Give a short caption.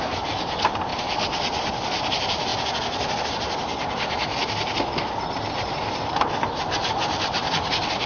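Bristle detailing brushes scrubbing soapy, foam-covered engine-bay plastics and hoses: continuous scratchy rubbing with frequent sharp ticks and knocks as the brushes hit the parts.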